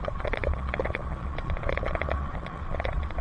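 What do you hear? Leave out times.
Wind rumbling on a helmet camera's microphone while cycling, with irregular light clicks and rattles as the bicycle rolls over the pavement.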